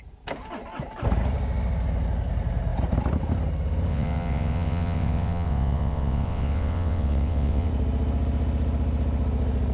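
Harley-Davidson touring motorcycle's V-twin engine starting up suddenly about one and a half seconds in. It then runs at a steady, even rpm, the throttle held while the bike pulls away slowly.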